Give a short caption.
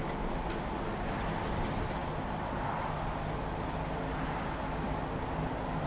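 Inside a moving city bus: steady diesel engine and road noise while driving.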